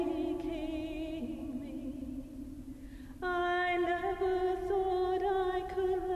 Singer in the Chapter House, Worcester Cathedral, UK - Singer
A visitor singing in the echoing Chapter House enjoying the acoustics. I was wandering in the cloisters, heard her voice and managed to capture this clip. MixPre 3 with 2 x Sennheiser MKH 8020s + Rode NTG3.
England, United Kingdom, 12 September 2019